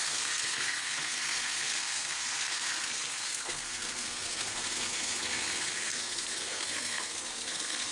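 Water gushing hard from a gravity-fed faucet into a bathtub, splashing into and over a plastic cup held under the stream. The noise is loud and steady.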